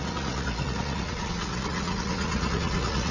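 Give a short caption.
A 1979 Dodge Lil Red Express's 360 V8, with a mild RV-type camshaft and long-tube headers, heard from inside the cab. It runs along steadily with a low rumble.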